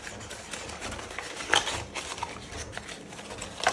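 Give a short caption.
Folded paper pleats rustling and crackling as hands press and collapse a concertina-folded strip of printer paper, with a few short sharp crackles.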